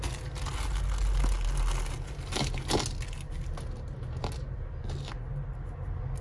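Small plastic bags rustling and crinkling as they are handled, with a few sharp clicks about two and a half and four and a half seconds in.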